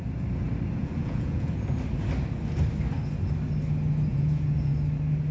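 Alexander Dennis Enviro200 single-deck bus on the move, its engine and road rumble heard from inside the passenger saloon. About halfway through, a steady engine hum settles in over the rumble.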